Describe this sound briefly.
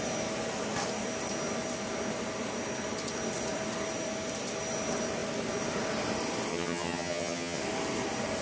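Dyson cordless stick vacuum running on carpet: a steady rush of suction with a constant high motor whine.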